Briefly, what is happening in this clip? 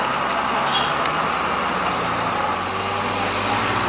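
Motor vehicle engine running amid street noise.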